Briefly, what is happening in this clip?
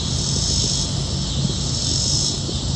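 A steady hiss with a faint high whine.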